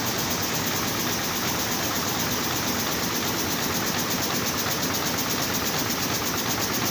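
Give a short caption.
Toyota JAT810 air-jet loom weaving jacquard terry towels at full speed: a steady, rapid mechanical clatter of the reed beating up each pick, over a continuous high hiss.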